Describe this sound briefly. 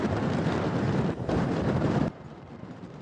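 Wind buffeting the microphone on a moving motor scooter, over road and engine noise.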